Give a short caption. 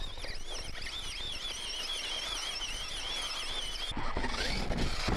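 Electric drive of a Spin Master Grave Digger Trax RC truck running on its rubber tracks, a high whine that wavers up and down in pitch with the throttle.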